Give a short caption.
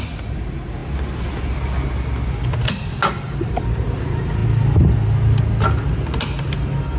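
Ryobi 18V cordless miter saw clicking several times as its trigger is worked, without the motor starting: the battery fitted is flat. A low steady hum sits underneath.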